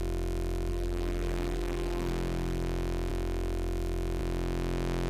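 Steady-pitched waveshaped drone from a Rossum Trident oscillator patch, its tone shifting subtly and slowly as a phase control is turned by hand.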